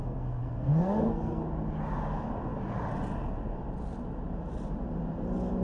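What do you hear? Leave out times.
A car driving along a street: engine hum and road noise.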